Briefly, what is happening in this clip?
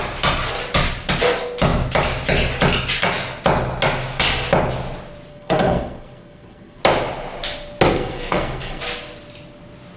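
Ball-peen hammer striking a glass block and breaking it apart, glass cracking and crunching with each blow. Two single blows.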